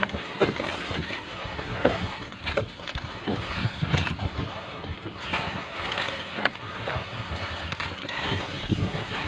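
Rustling plastic and irregular knocks and clicks as a plastic-lined net full of fresh round scad is tipped into a plastic cooler, over wind noise on the microphone and open water around a small boat.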